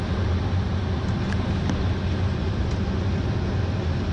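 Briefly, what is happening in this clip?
Engine and airflow drone inside an Embraer ERJ-170 airliner's cabin, steady with a low hum.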